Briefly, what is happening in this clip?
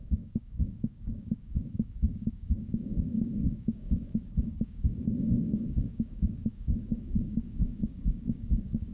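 A woman's heartbeat, recorded up close, beating fast in an even rhythm of low thumps with a low hum beneath.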